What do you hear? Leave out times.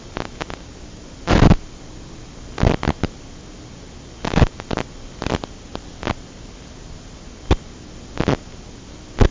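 Radio static from an analog FPV video link: a steady hiss broken by about a dozen loud, sharp crackles at irregular intervals, with a faint wavering hum underneath.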